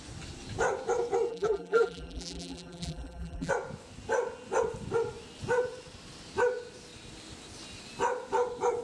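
A dog barking in quick runs of several barks, with short pauses between the runs.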